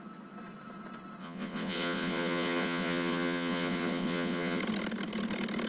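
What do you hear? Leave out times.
Piston engine of a propeller plane being started after the "clear" call.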